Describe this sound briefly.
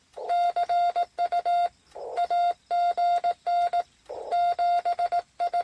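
Morse code (CW) from a Yaesu FT-817 QRP transceiver: a single clear beep keyed on and off in dots and dashes, at a steady pitch, during a ham radio exchange.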